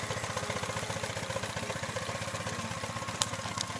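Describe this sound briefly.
Scale-model Case steam traction engine under way, its exhaust beating in a rapid, even chuff.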